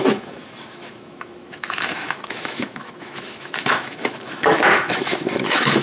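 Cardboard box being handled and opened by hand: rustling, scraping and a few sharp cardboard knocks, busier in the second half.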